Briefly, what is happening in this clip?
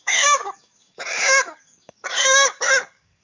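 Chicken squawking loudly in a long run of short, harsh calls.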